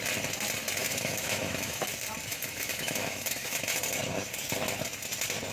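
Electric arc of a stick (electrode) welder from an inverter welding machine, burning through steel rebar to cut it: a continuous, irregular crackling sizzle.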